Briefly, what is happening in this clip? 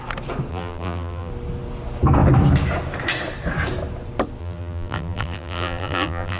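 Handling noises of a crossbow being lifted onto a wooden rest and readied with a bolt: scattered clicks and rustles.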